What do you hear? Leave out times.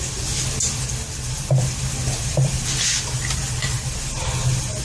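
Scattered light clinks and soft knocks of small aluminium cups being handled on a silicone mat while kataifi pastry strands are pressed into them, over a low steady hum.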